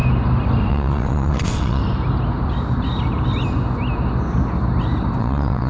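A single sharp click of a golf club striking the ball off the tee, about one and a half seconds in. Birds chirp repeatedly over a steady low rumble.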